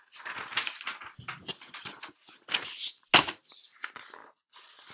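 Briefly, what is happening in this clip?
Irregular rustling and crinkling noises close to the microphone.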